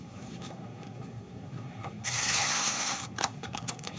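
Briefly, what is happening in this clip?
Light clicks and knocks of small screws and plastic engine parts being handled and fitted by hand.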